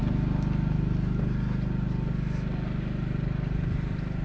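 Small gasoline engine of wood-cutting equipment running steadily at an even speed.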